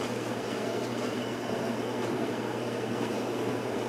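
Steady low hum and hiss of kitchen machinery, with a few faint light clicks as metal canning lids are set on glass jars.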